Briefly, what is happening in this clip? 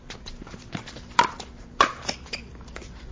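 Pickleball rally.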